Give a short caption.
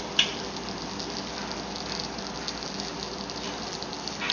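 Rice-flour and coconut-milk pizzelle batter cooking in a closed electric pizzelle iron: a steady sizzling hiss as steam escapes, with scattered crackling pops.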